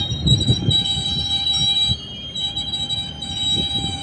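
Economy-class passenger coaches rolling slowly past: an uneven low rumble with knocks from the wheels under a steady high-pitched squeal of wheels and brakes as the train slows to stop at the station.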